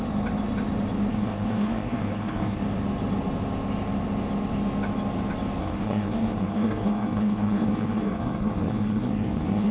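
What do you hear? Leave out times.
Isuzu Erga non-step city bus (2TG-LV290Q3) under way: a steady diesel engine drone with running noise. The engine note drifts gently up and down, and there are a few faint clicks.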